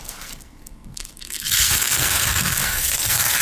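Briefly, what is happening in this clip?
Crunchy soap with starch being crushed by hand, a dense crackling crunch that comes in several long spells broken by brief pauses.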